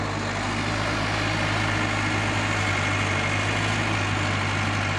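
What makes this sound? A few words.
excavator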